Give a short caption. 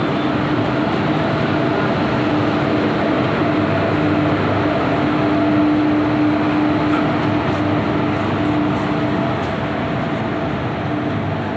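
Electric locomotive and passenger coaches rolling slowly past at close range.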